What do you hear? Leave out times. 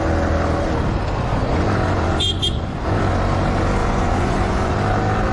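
Yamaha R15's single-cylinder engine running as the bike rides through town traffic, picking up speed through the gears.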